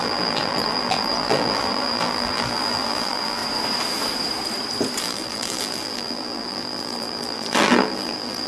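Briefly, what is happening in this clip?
Water running briefly from a kitchen tap in two short spells, with a few sharp clinks over a steady high-pitched whine.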